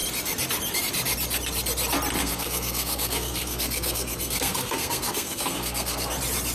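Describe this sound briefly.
Bottle packaging line running: a slat-chain conveyor carrying amber capsule bottles past an induction cap sealer and a labelling machine.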